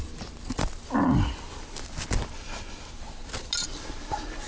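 A short, low grunt that falls in pitch, about a second in, along with a few sharp knocks and rustles of someone settling down and handling gear.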